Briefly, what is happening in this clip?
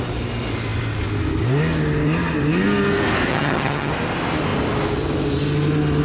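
2016 Polaris RMK 800 snowmobile with a Bikeman aftermarket exhaust can.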